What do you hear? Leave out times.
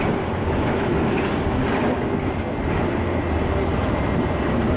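Steady engine and road noise of a moving city bus heard from inside the cabin, with a few short rattles and clacks.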